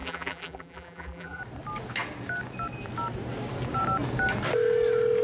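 Phone keypad tones as a number is dialed: a quick string of short two-note beeps. Near the end the call's ringback tone starts, a steady ring that shows the call is going through.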